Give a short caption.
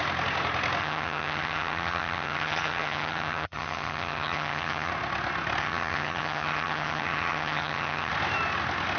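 Dubbed engine sound of a heavy vehicle running steadily.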